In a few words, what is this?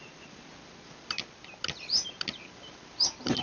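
clicks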